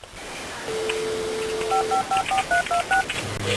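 Telephone dial tone held for about a second, then seven quick touch-tone beeps as a number is dialed on the keypad.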